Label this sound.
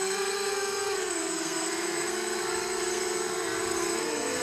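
quadcopter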